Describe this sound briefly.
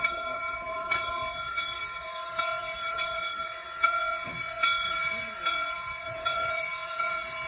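Replica Union Pacific No. 119 steam locomotive approaching and passing close, its bell ringing in steady, even strokes and growing louder.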